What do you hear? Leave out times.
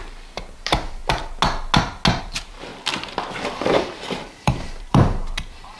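Carving axe chopping a greenwood spoon blank held on a chopping stump.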